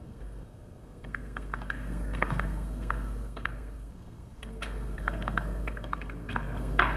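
Computer keyboard typing: an uneven run of keystrokes starting about one and a half seconds in, with the loudest key strike near the end.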